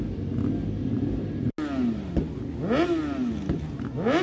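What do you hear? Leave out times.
Motorcycle engine revved over and over.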